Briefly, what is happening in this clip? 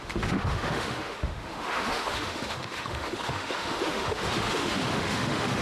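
Wind buffeting the microphone over splashing sea water.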